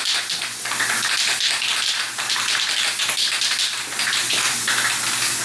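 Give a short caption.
Aerosol spray paint can spraying.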